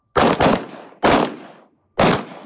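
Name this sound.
pistol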